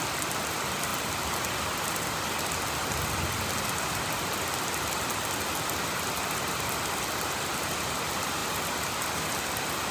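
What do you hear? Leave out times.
Rain falling steadily, an even hiss with no letup.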